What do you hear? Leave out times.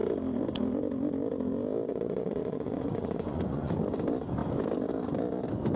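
Enduro motorcycle engine running under load on a dirt trail, its pitch rising and falling constantly with the throttle. Clatter from the bike runs throughout, with a few sharp clicks.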